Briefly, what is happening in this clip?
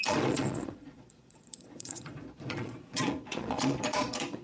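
An access-control keypad's reader gives one short beep as an RFID key fob is scanned. Just after, the cash drawer's lock releases and the drawer opens with a loud clack. A run of irregular clicks, knocks and rattles follows as the metal drawer is handled.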